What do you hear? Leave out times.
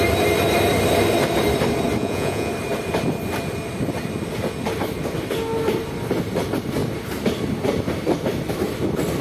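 A train running along the line.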